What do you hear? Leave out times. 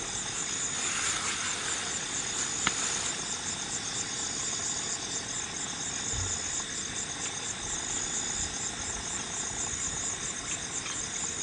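Night insect chorus: several insects trilling steadily at different high pitches, some in fast pulses.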